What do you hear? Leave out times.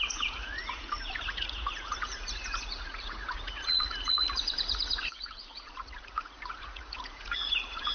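Many birds chirping and trilling over a faint steady hiss.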